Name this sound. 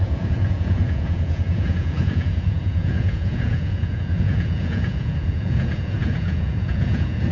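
diesel locomotive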